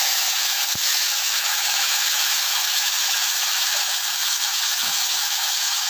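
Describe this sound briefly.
Chopped tomatoes, shallots, green chillies and drumstick pieces sizzling in hot oil with tempered spices in a small pressure cooker pan, a loud steady hiss as they are sautéed.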